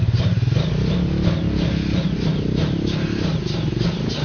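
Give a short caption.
Ty2 steam locomotive, a wartime 2-10-0 freight engine, pulling away under steam. Its exhaust chuffs in a quick, even beat over a heavy rumble, with steam hissing from the open cylinder drain cocks.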